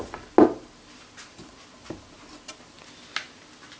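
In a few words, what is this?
tool handling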